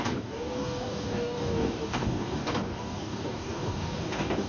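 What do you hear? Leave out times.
Corris Railway narrow-gauge passenger coach running along the track: a steady rumble of the wheels on the rails, with frequent clicks over the rail joints.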